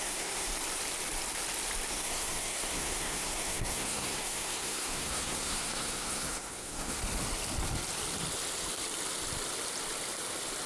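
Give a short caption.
Small woodland creek babbling steadily over rocks.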